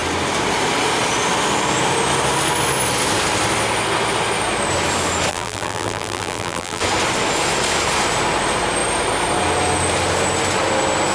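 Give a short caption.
Scania OmniCity bus heard from inside the saloon while under way: a steady engine drone that shifts in pitch a few times.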